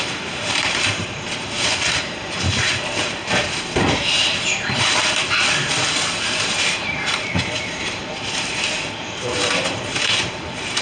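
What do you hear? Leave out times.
Plastic cling film crinkling and rustling as it is pulled out and wrapped around a block of folded pastry dough.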